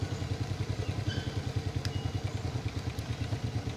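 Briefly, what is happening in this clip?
An engine idling: a steady, low, rapid and even throb.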